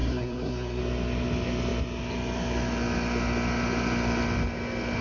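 Small motorboat running at speed: a steady engine drone with water rushing and splashing along the hull.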